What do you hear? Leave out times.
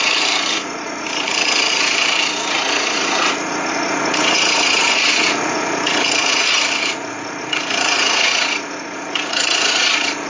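A skew chisel cuts a freshly cut green apple branch spinning on a wood lathe, with the lathe's steady hum underneath.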